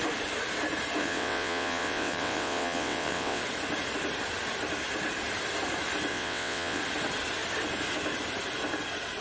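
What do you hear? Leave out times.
Passenger train of coaches hauled by an electric locomotive running past.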